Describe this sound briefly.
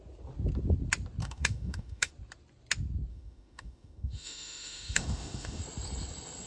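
A handful of sharp clicks from a long utility lighter's igniter.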